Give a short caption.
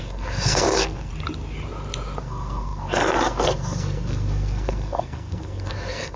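Close-miked eating by hand: chewing and small mouth clicks and smacks.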